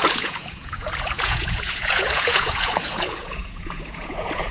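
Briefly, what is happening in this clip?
Irregular sloshing and splashing of water with scattered low thumps.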